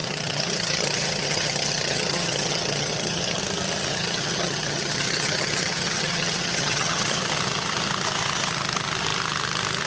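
Several small go-kart engines running together, a loud, steady drone as the karts pull out of the pit lane.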